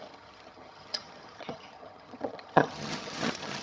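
A child drinking from a cardboard juice carton held close to the microphone: a few soft scattered clicks and knocks of mouth and carton handling, the sharpest about three quarters of the way through.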